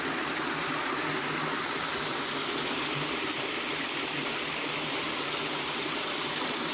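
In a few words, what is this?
stream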